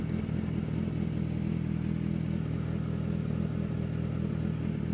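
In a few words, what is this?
motorcycle engine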